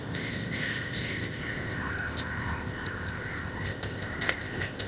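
Besan batter being squished and mixed by hand in a stainless steel bowl, faint, with a few sharp clicks near the end, the loudest about four and a half seconds in. A bird calls faintly a little after two seconds in.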